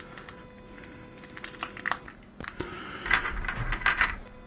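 LEGO bricks being handled and pressed together. There are a few separate sharp clicks, then a busier run of clicking and rattling about three seconds in.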